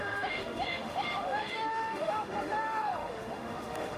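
Poolside spectators yelling and cheering for swimmers, several voices overlapping, some shouts drawn out.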